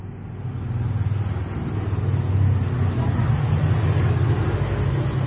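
Washing-machine wash motor being test-run on mains power after its broken winding lead was rejoined: a low steady hum that swells about half a second in and holds.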